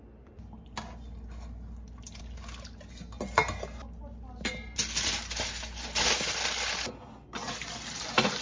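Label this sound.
pouring liquid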